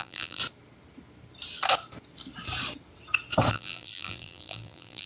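Scattered light clicks, knocks and rustles of groceries being handled and put away out of view, with a duller knock about three and a half seconds in.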